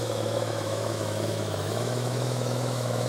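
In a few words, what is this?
tractor engine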